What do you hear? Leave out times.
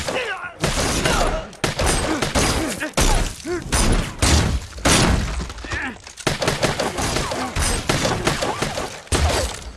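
Movie gunfight sound mix: repeated bursts of assault-rifle fire with impacts, thuds and things breaking, and men's shouts and grunts.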